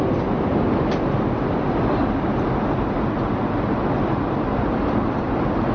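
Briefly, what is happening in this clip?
Steady cabin noise inside a Boeing 787 airliner: an even, loud rush of air with a low rumble underneath.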